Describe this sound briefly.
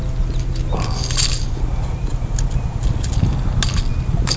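Steady wind rumble on the microphone, with scattered light clicks and clinks of fishing tackle being handled aboard a kayak.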